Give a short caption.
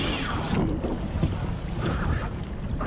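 Wind buffeting the microphone and sea water washing around a fishing boat offshore, a steady low rumble with two stretches of hissing rush.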